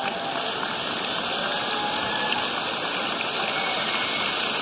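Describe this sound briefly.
A large audience in a big convention hall applauding steadily, with some laughter mixed in.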